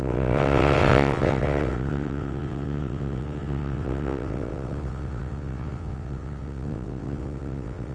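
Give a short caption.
Motorcycle engine running while riding in traffic.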